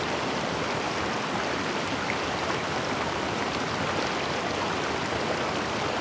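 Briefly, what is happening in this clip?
Mountain stream water rushing and splashing as it cascades over rocks, a steady, unbroken rush.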